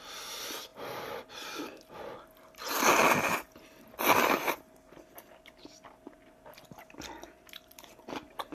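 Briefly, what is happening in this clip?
Close-miked eating of kimchi ramen: wet chewing and crunching clicks throughout.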